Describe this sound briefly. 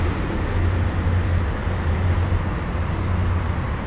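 Boeing 777-200 jet engines on final approach, a steady rumble and hiss that fades as the airliner flies away, its higher hiss dying off first.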